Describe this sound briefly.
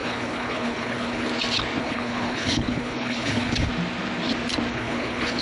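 Carving knife cutting into a basswood blank.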